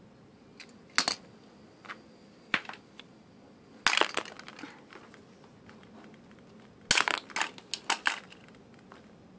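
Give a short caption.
Small plastic toys being handled, clattering and knocking against each other and the wooden floor in irregular bursts of clicks and rattles.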